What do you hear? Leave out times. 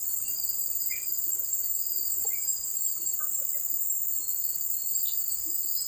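Steady high-pitched drone of insects with scattered bird chirps.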